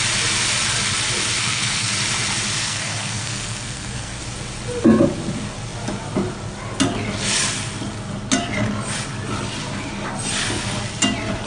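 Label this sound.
cooking pan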